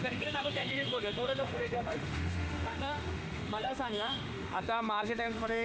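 A man talking over street traffic noise.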